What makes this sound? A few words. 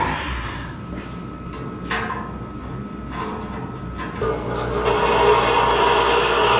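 MIG welder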